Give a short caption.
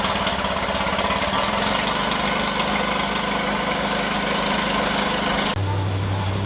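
Race vehicle engines idling steadily under crowd chatter, in several cuts that change the engine note abruptly.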